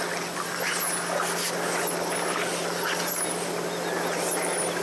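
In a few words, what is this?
birds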